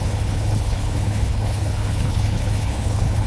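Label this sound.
boat engine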